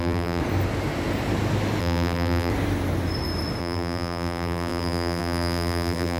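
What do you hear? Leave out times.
Busy city street traffic.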